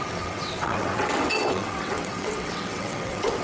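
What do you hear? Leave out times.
Wooden spatula stirring and scraping shrimp, capsicum and onion around a frying pan over a steady sizzle.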